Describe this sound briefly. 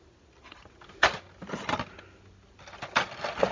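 Blister-carded Hot Wheels cars being handled and pulled out of a divided cardboard case: plastic blisters and card clacking and rustling.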